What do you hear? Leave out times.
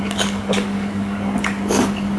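A person eating rice and chicken by hand: close chewing with many scattered small clicks and smacks as rice is scooped from a metal tray and taken into the mouth.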